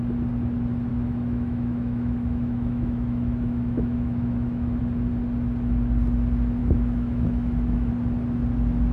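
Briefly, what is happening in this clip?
Steady low electrical hum, one constant tone with a weaker tone beneath it, over faint room rumble.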